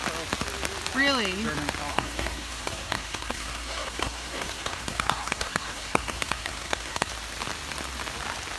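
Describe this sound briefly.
Steady rain falling on a paved path and on an open umbrella held overhead, a dense patter of drops.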